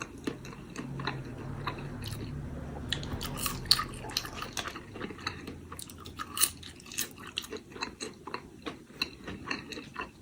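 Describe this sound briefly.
Close-miked chewing of a Wendy's Baconator bacon cheeseburger and french fries, full of small crunches and clicks.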